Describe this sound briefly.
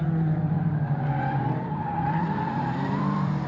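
Drift car's engine revving hard and falling off again and again as it slides around the course, with tyres squealing and skidding on the asphalt.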